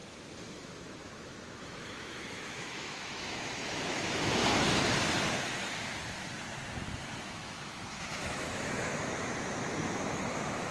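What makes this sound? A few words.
ocean waves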